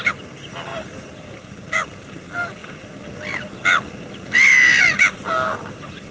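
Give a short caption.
A flock of gulls calling: harsh, loud cries in irregular bursts over scattered shorter calls.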